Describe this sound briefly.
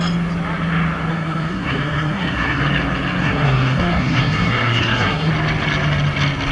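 Drone of two Avro Lancaster bombers' Rolls-Royce Merlin V12 engines as they fly past.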